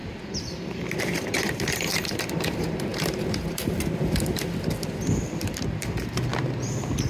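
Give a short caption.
A cat eating off a ledge.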